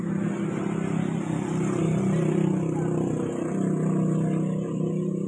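A truck's engine running close by: a loud, steady low drone that swells a little around the middle.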